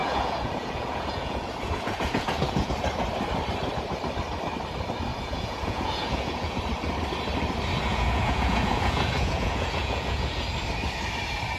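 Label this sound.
passenger train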